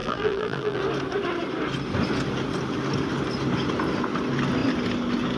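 Volvo EC210 crawler excavator running, its diesel engine humming steadily under a rapid, continuous clatter of metallic knocks.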